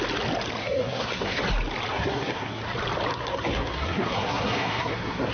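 Sea water splashing and sloshing right at a waterproof-boxed action camera held at the surface by a swimmer, his strokes churning the water. A low thud comes about every two seconds.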